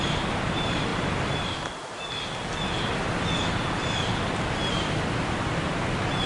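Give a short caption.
Waterfall pouring steadily over a stone weir into a pool, a constant rush of water, with a small bird repeating short high chirps over it throughout.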